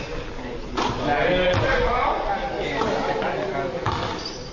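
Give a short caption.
Basketballs bouncing on a hardwood gym floor.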